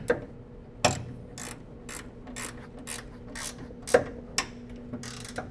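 An 18 mm ratcheting wrench clicking as a bolt is tightened by hand, in short repeated strokes about twice a second.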